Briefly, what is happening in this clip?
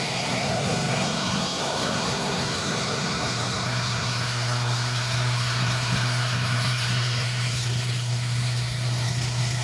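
Engine of a 6500 W portable generator set running steadily under its governor, at a speed set to about 3500 rpm for 60 Hz output.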